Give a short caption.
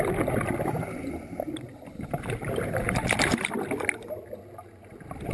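Scuba regulator breathing underwater.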